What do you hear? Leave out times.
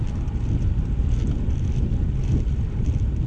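Steady wind rumble on the microphone, mixed with the jolting road noise of a road bike's tyres running over interlocking paving stones.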